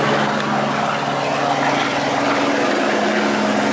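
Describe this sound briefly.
LAPD police helicopter passing low overhead.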